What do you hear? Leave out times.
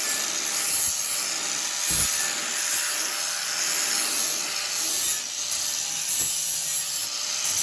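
Hand-held rotary power tool with an abrasive disc scuffing the metal headlight header bar, roughening the bonding surface for epoxy adhesive. The motor starts suddenly and rises quickly to a steady whine, with the scratchy rasp of the disc on metal over it.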